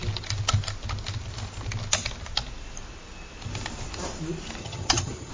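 Computer keyboard typing in irregular keystrokes, a few key strikes much louder than the rest, over a low steady hum.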